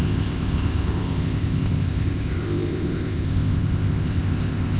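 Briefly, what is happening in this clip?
Motorcycles riding past one after another in a continuous, loud engine rumble. Engine notes rise and fall as the bikes go by.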